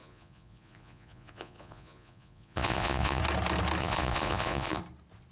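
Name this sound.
sewing machine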